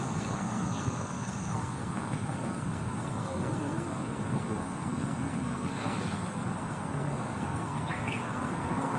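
Steady outdoor background noise with a faint, even high-pitched hum, and a couple of faint short chirps near the end.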